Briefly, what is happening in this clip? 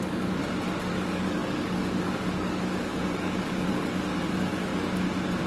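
Window air conditioner running with a steady hum and fan noise.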